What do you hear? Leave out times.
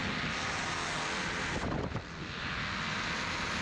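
Paramotor engine and propeller running steadily at high power, heard from a camera flying near the wing, mixed with wind rushing over the microphone.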